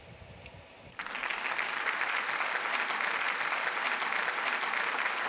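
Applause that starts suddenly a little over half a second in, runs as a steady dense clatter of many claps, and cuts off abruptly just before the end.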